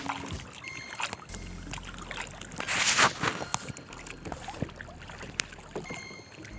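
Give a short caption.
Choppy river water slapping against the hull of a small boat.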